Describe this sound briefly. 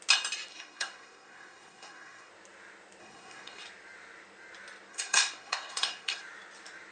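Freshly set, slightly cooled sesame chikki (sugar-and-sesame brittle) being snapped into pieces by hand, sharp cracks with pieces clicking against a metal plate.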